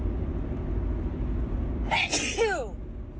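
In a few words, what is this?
sneeze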